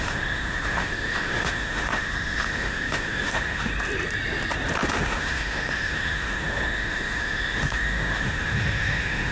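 Night insect chorus: a steady, high, even chirring of crickets, with scattered sharp clicks and crackles. The loudest clicks come in a short cluster about four and a half seconds in.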